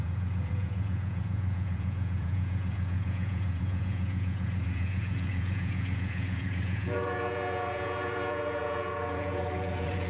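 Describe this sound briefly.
Train of bilevel gallery cars rolling slowly past behind Amtrak's B32-8WH diesel locomotive, a steady low rumble.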